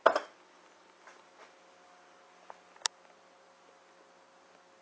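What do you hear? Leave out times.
Pie dish being handled on a hard kitchen surface.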